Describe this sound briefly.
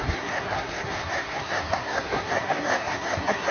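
Folding hand saw cutting through a log, with a steady rasp of back-and-forth strokes through the wood.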